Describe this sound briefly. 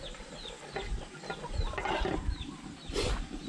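Frog adobo simmering in a metal wok while wooden spatulas stir it.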